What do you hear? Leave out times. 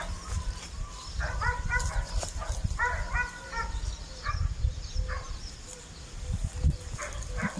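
Short animal calls repeated in quick bunches.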